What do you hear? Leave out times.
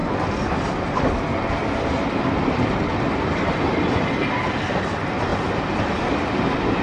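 InterCity Mark 3 passenger coaches rolling past close by, a steady rumble with the clickety-clack of wheels over rail joints.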